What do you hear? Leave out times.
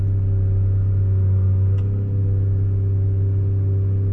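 Case IH Magnum 240 tractor's diesel engine running.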